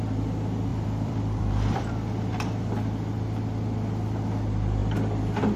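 JCB backhoe loader's diesel engine running steadily while it loads wheat, with the engine swelling under load twice and a few short knocks and clatters from the working bucket.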